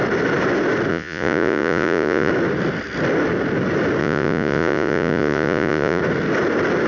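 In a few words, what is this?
RC plane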